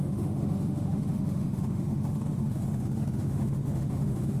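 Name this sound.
car exhaust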